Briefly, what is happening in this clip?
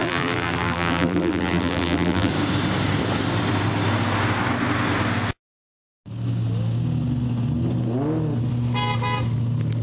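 Supercar engines revving and pulling away one after another, starting with a Lamborghini Diablo's V12, the engine notes rising and falling as the cars drive past. After a brief dropout, another sports car passes with a short horn toot.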